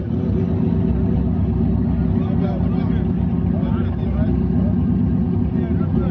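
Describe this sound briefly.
A car's engine idling steadily with a low rumble, with people's voices talking over it now and then.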